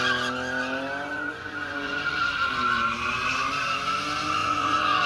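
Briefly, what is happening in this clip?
A car doing donuts: tyres squealing without a break while the engine revs, its pitch rising and falling over and over as the throttle is worked.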